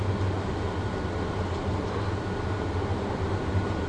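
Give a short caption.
Steady cabin noise inside an Airbus A350-900, its Rolls-Royce Trent XWB engines idling, with a low hum and a faint steady whine.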